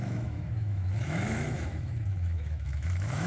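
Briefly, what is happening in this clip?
Demolition derby car engine revving.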